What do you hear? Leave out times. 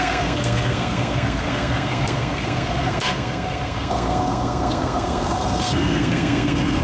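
Steady low mechanical rumble with a faint steady hum, the kind of engine and traffic noise heard by a roadside stall. A few sharp metallic clicks are scattered through it.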